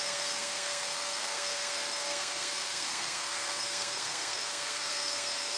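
Handheld electric disinfection fogger running steadily as it mists disinfectant: an even rushing blow with a constant motor whine underneath.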